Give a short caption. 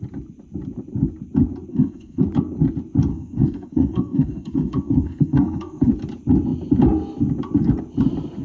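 Rapid, irregular knocking and rattling as needle-nose pliers rock the old relay's metal coil bracket back and forth on the amplifier's circuit board to fatigue its rivet.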